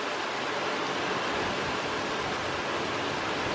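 Heavy rain pouring down in a thunderstorm, a steady, even rushing hiss.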